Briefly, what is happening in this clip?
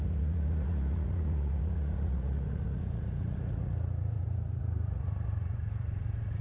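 A motor scooter's engine running steadily under way.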